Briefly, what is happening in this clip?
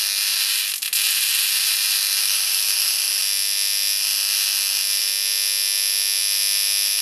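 High-voltage discharges arcing through magnesium shavings: a steady high-pitched sizzling hiss with a lower electric buzz that fades in and out.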